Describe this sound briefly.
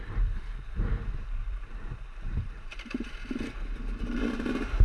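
GasGas enduro motorcycle's engine revving in bursts while the bike is heaved over wet creek-bed rocks, with scraping and clattering knocks of the bike on stone.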